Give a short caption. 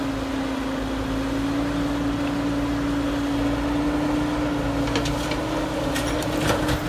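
Caterpillar excavator's diesel engine running steadily under hydraulic load, its pitch dipping and recovering slightly as the arm works.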